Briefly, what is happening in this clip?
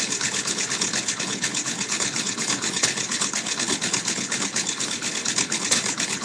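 Twin-cylinder drink-can Stirling engine running, its wire crankshaft and wire connecting rods rattling in a fast, steady clatter.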